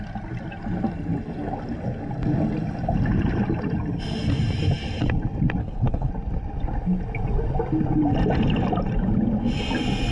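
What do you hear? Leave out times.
Scuba diver breathing through an open-circuit regulator underwater.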